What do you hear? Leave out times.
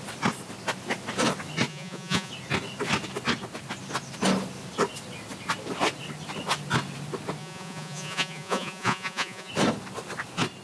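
Basketball bouncing on a paved driveway.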